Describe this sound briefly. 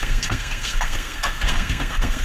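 Irregular footsteps, knocks and gear clatter from a firefighter walking along a house's side yard, over a steady engine rumble and hiss.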